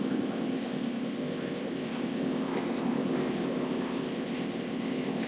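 Granite curling stone running down pebbled ice, a steady low rumble.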